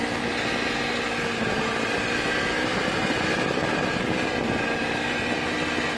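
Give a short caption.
Snowmobile engine running steadily under way, heard from the rider's seat, with a broad rushing noise under the engine tone.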